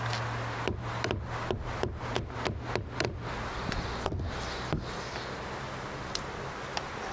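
One-handed trigger bar clamp being ratcheted tight on a glued wooden cabinet: a quick run of sharp clicks, about three a second, then a few scattered clicks.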